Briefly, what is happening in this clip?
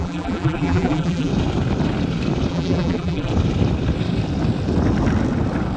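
Motorcycle riding along at speed.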